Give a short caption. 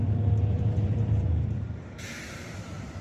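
A diesel coach engine runs with a loud, low rumble.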